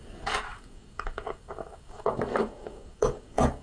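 Small hammer striking a pin punch three times in quick succession near the end, driving the retaining pin out of a Vauxhall flip key's blade assembly resting on a cardboard box. Light handling and rustling come before the strikes.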